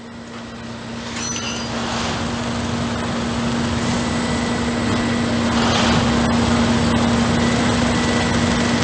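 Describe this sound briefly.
08-475-4S track tamping machine running.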